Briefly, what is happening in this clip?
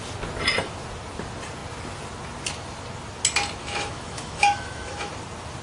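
Metal hand tools clinking and clanking against metal: separate sharp clinks spread through.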